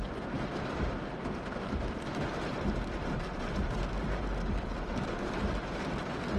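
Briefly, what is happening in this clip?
Heavy rain pelting a moving car's roof and windshield, heard from inside the cabin as a dense patter of fine ticks. A low rumble swells and fades underneath.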